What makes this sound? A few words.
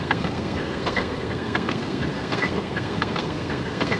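steam engine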